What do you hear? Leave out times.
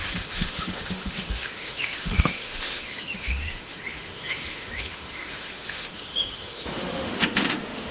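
Small birds chirping and twittering throughout, over outdoor background noise, with scattered scrapes and a few sharp knocks of a hand trowel working soil.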